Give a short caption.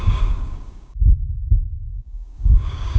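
Slow, deep breathing.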